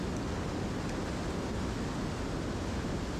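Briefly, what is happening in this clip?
White water of a mountain river rushing through a narrow rock gorge, a loud, steady rush of water.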